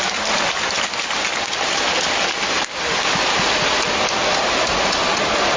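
Stadium crowd noise from a large football crowd: a steady rush of many voices, with sharp claps and clicks close to the microphone, thick for the first three seconds and sparser after a brief dip.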